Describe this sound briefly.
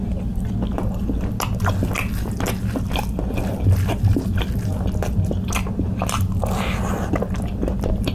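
Close-miked chewing and wet mouth sounds of someone eating khichuri with chicken curry and beguni by hand, with frequent short smacks and clicks over a steady low hum.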